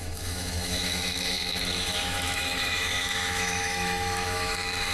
Sound effects > Other
Bowing metal stairs with cello bow 7
Bowing the metal part of the staircase in our apartment building. It's very resonant and creepy.
atmospheric, bow, eerie, effect, fx, horror, metal, scary